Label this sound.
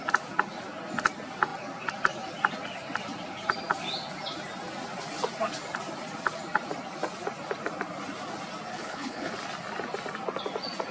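outdoor ambience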